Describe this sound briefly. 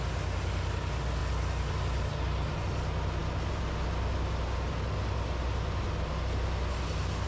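Sawmill's large vertical band saw and its drive running steadily: a loud, constant machine drone with a deep low hum.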